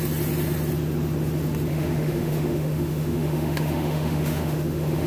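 Steady low hum from a running appliance or fan, with a few faint ticks over it.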